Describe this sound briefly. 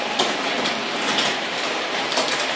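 H0-scale model freight train rolling along the track: a steady rolling rattle of the wagons' wheels on the rails, with scattered small clicks.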